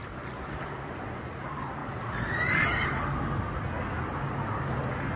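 Water rushing and sloshing in a wave river, heard through a waterproof camera case. About two and a half seconds in there is a distant high, arching shriek, and a steady low hum comes in around halfway.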